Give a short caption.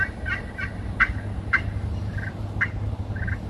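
Zebrawood pot-style friction turkey call with a glass and aluminum playing surface, scratched out in a long series of short, high yelping notes.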